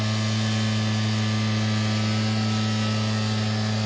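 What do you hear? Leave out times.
A tractor's diesel engine running steadily while it drives a mower cutting grass, a continuous low hum.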